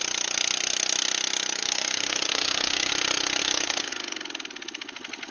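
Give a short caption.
Briggs & Stratton 9 hp single-cylinder engine on a rear-engine mower running fast and loud right after starting.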